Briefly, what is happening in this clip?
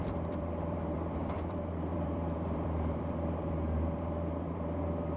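Bobcat 430ZHS mini excavator's diesel engine running steadily under digging load, heard from the operator's cab, with a steady whine over the engine hum.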